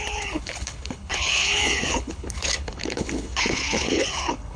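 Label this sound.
cat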